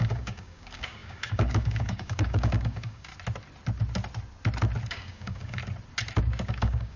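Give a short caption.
Typing on a computer keyboard: quick, irregular key clicks in short bursts with brief pauses between them.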